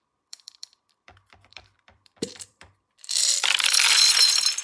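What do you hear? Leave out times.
Small plastic toy pieces being handled and unpacked: scattered clicks and taps, a soft rustle.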